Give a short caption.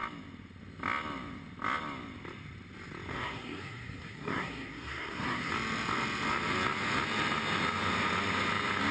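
Motocross bike engines racing, heard from a camera on one of the bikes: the near engine revs up and falls back again and again through gear changes.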